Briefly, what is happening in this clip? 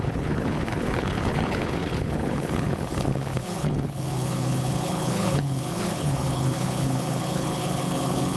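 Drone motors and propellers running, heard from the onboard camera with heavy wind noise on the microphone.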